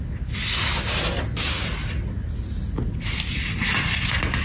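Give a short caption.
Sheets of heavy printed paper being handled and slid over one another: a series of soft papery swishes and rustles.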